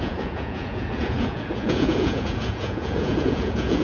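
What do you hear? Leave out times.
AirTrain JFK people-mover train, Bombardier ART Mark II cars, running by on its elevated steel-rail guideway, its wheels making a rumble with a quick run of clicks.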